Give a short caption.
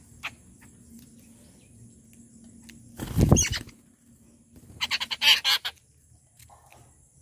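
Birds feeding on scattered grain.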